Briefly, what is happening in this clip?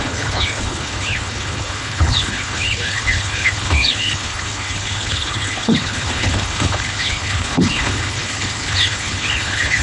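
Fried fish and an onion-tomato sauce sizzling in a frying pan, a steady hiss with small crackles throughout. A metal spatula knocks and scrapes against the pan several times as the sauce is spooned over the fish.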